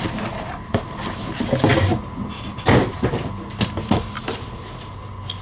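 Cardboard shipping box being opened and handled: rustling flaps and a handful of sharp knocks, the loudest about two and a half seconds in, as a smaller cardboard box is lifted out.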